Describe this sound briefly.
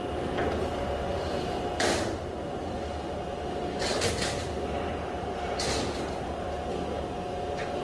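Steady drone of shop machinery, the hum of a large hydraulic press brake among it, broken by several sharp metallic clanks and clicks as sheet metal is handled at the machine.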